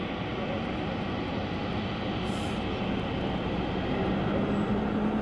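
Boeing 777-300ER's GE90-115B turbofan engines running at taxi power as the airliner taxis: a steady jet rush with a low hum, growing slightly louder in the second half.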